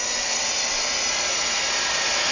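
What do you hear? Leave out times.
2003 Haas SL-10 CNC lathe running a program, with faint steady whine tones.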